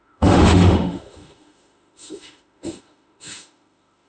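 A door bangs shut with a heavy thud that dies away over most of a second, followed by three faint knocks.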